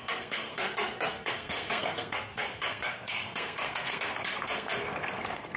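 Kalaripayattu sword-and-shield sparring: metal blades striking shields in a steady rhythm of about four clashes a second. Near the end the strikes turn lighter and quicker.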